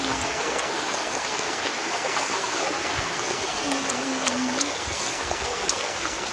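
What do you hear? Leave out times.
Steady rushing of a small stream running over rocks.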